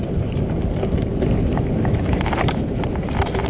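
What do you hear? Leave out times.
Mountain bike riding fast down a dirt forest singletrack.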